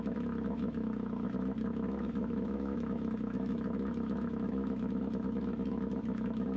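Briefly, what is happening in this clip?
1972 Johnson 9.5 hp two-stroke outboard being started in a test tank.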